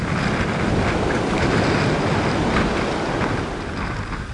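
Heavy storm surf crashing and washing over jetty rocks, with strong wind buffeting the microphone. The roar swells in the first second and eases near the end.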